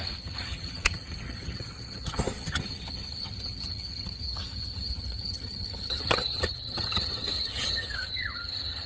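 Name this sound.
cricket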